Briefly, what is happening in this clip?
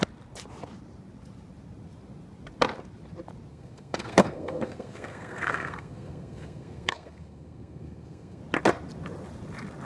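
Skateboard on an asphalt street, with repeated sharp pops and clacks as the tail snaps and the board and wheels hit the pavement during half-cab flip attempts. Short stretches of the urethane wheels rolling come in between.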